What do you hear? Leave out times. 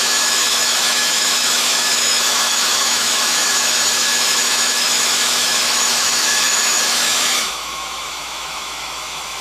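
Handheld hair dryer blowing steadily over chalk paste on a silk-screen transfer, with a motor hum and a thin whine.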